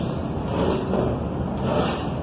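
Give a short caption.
Handling noise as a TV's front bezel frame is lifted off its LCD panel: faint rubbing.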